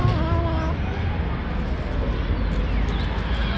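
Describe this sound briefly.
Cats crunching dry kibble over a steady low background rumble.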